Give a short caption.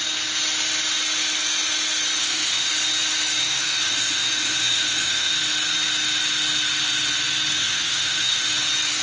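Electric drill spinning a sandpaper disc against a motorcycle's chrome fork tube, with a steady motor whine.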